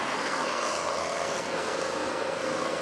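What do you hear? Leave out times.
Road traffic dominated by heavy lorries passing round a roundabout: diesel truck engines and tyre noise in a steady, continuous din.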